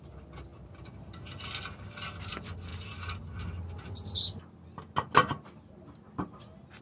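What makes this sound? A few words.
birds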